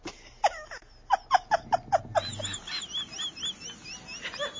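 Someone laughing in a quick run of short bursts, followed by a high, wavering, warbling whistle-like tone.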